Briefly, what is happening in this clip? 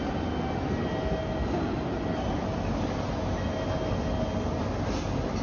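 Steady station noise of a commuter crowd walking through a large concourse, with a train running through the station and faint thin squeals from its wheels coming and going.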